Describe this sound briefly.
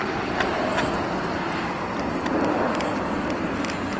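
A dog's metal chain leash jangling over steady outdoor background noise.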